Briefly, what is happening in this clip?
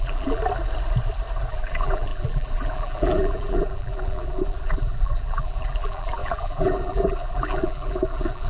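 Underwater sound picked up by a submerged camera: a steady low rush of water with a faint steady hum, broken by scattered irregular bubbling and gurgling.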